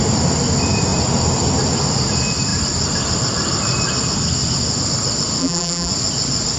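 Steady high-pitched insect chorus droning without a break, over a low background rumble.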